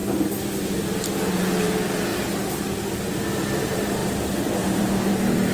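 Steady low droning hum whose pitch shifts slowly, with a few faint clinks of cutlery against a plate.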